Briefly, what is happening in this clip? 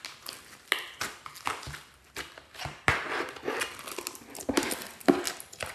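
Hands squishing and kneading a large mass of slime mixed with foam beads: a dense run of wet squelches and crackling pops.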